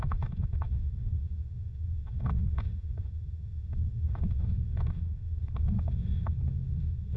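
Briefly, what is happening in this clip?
Vehicle cabin noise on a rough dirt road: a steady low rumble of engine and tyres, broken by frequent short knocks and rattles as the vehicle jolts over the bumps.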